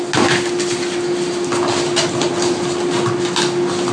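Handling of a hand staple gun and a wooden stretcher-bar frame on a table: one sharp knock about a third of a second in, then quiet with a faint click near the end. A steady low hum runs underneath.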